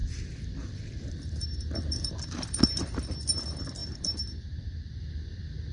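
Husky digging in gravelly dirt with its front paws, scratching and scattering soil, while the metal on its harness jingles with the strokes. The jingling and scratching stop about three-quarters of the way in.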